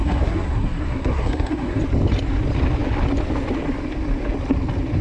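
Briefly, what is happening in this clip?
A mountain bike rolling fast down a dirt singletrack: steady wind noise on the microphone over a constant tyre hum and rumble on the hardpack. A few sharp clicks and rattles from the bike come through along the way.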